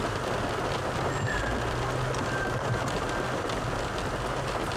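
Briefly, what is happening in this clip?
Steady patter of rain on the roof of a parked car, heard from inside the cabin over a low steady hum. A few light clicks of a spoon against a plastic takeaway container come through now and then.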